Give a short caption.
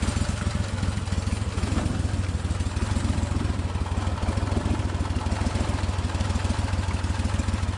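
Gator-Tail GTR40XD surface-drive mud motor running at a steady speed, pushing a jon boat along under way: a constant low engine drone with no change in pitch.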